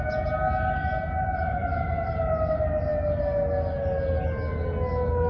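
Several distant outdoor warning sirens, a mix of Federal Signal and Whelen units, sound at once during a test. Their overlapping tones slowly fall in pitch, over a low steady rumble.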